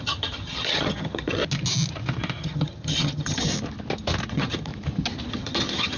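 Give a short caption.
Handling noises from a Wi-Fi extender install: scattered clicks, knocks and rustles as cables and connectors are plugged into a small plastic extender unit and moved about among the boat's wiring and lockers.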